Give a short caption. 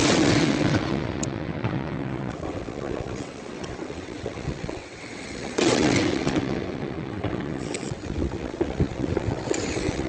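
Fireworks going off.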